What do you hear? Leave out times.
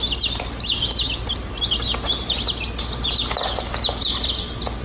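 A brood of baby Silkie chicks, only days old, peeping continuously.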